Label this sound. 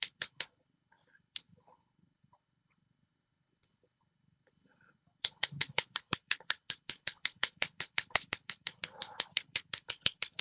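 paintbrush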